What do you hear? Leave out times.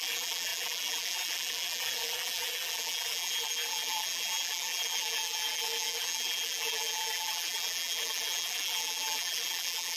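Two handheld electric polishers running together, their pads working a wet marble tabletop: a steady motor whine of several tones over an even hiss from the pads on the stone.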